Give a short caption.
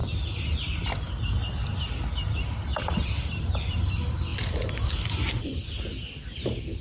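Outdoor rural yard ambience.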